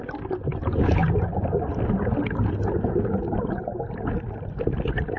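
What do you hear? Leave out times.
Scuba diver breathing through a regulator underwater: long rumbling streams of exhaled bubbles, broken by three short lulls.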